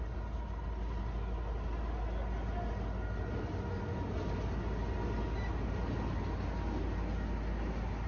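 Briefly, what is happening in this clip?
Egyptian National Railways diesel locomotive running loud and steady with a heavy low rumble as it hauls its passenger coaches past the platform.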